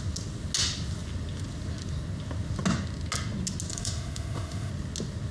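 Mahjong tiles clicking and clacking as they are drawn, set down and slid into a hand on the table. Scattered sharp clicks, the loudest about two and a half seconds in, with a quick run of several clicks just after.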